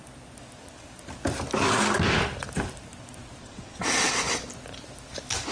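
A small cardboard phone box is knocked off a table by a toucan and lands on the floor with a thud about two seconds in. Then comes a short rustling scrape and a couple of light clicks.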